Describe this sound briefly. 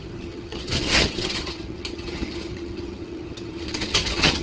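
A few short bursts of rustling and crinkling as a red fox noses at and paws plastic-wrapped packs of bottled water, over a low steady hum.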